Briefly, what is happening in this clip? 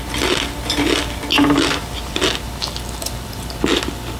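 Close-up crunching and chewing of crisp packaged snacks, crackers and potato chips, in irregular runs of sharp crunches with short pauses between bites.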